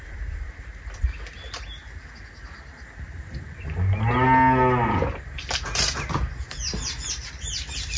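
A cow mooing once, about four seconds in: a single call of about a second that rises and falls in pitch. After it comes a run of short wet splashes and spits of mouth-rinsing water.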